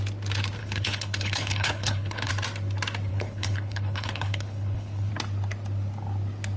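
Rapid, irregular clicks and taps of a spatula against a plastic food processor bowl as cheesecake batter is poured and scraped out. The clicks are dense for about five seconds, then come only now and then. A steady low hum runs underneath.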